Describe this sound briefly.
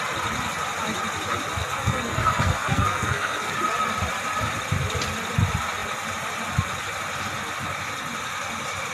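Busy street ambience: indistinct voices of people talking nearby over a steady hum of traffic.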